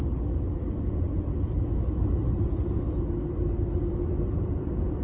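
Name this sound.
car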